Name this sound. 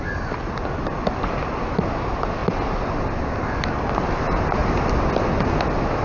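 rain and surf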